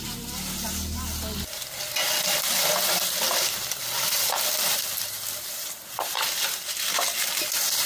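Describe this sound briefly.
Dry, dead vines and brush rustling and crackling as they are pulled apart and dragged away by hand, with sharp twig snaps here and there.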